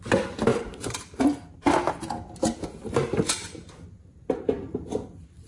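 A quick run of sharp crackling clicks and pops from hands working glossy slime and a clay block in a glass tray. It thins to a few scattered clicks after a short pause near the end.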